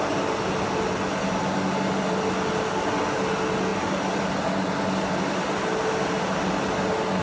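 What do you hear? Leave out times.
Sebo Automatic X1 upright vacuum cleaner running steadily as it is pushed back and forth over a short-pile rug, a dense steady rushing noise with a motor hum underneath that swells and fades.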